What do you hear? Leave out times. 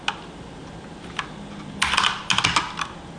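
Fast typing on an HP OMEN Encoder mechanical keyboard with Cherry MX Brown switches, which are tactile and non-clicky.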